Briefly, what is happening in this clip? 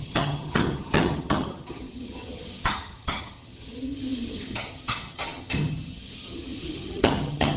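Steel spatula spreading acrylic putty over a tiled wall, clacking against the surface with each stroke.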